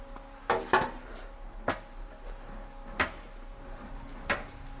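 Sheet-metal fender panel being rolled through an English wheel to work out a low spot: about half a dozen sharp, separate metallic clicks and ticks a second or so apart, over a faint steady hum.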